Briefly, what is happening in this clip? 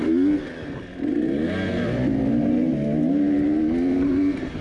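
Dirt bike engine heard from on the bike, revving up and down as the throttle is opened and closed along a trail.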